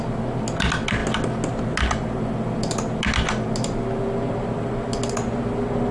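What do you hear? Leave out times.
Computer keyboard keys and mouse buttons clicking in scattered single taps and short clusters as the user works in 3D modeling software, over a steady low hum.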